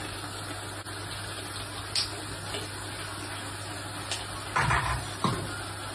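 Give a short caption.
Kitchen items being handled by the stove.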